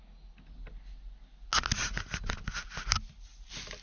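Plastic masking sheet rustling and crinkling in a crackly burst of about a second and a half, starting a little under two seconds in, with a softer rustle near the end.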